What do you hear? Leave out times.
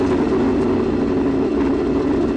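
Space Shuttle solid rocket booster recorded on board: the booster running with a steady loud noise that slowly lessens as it climbs into thinner air.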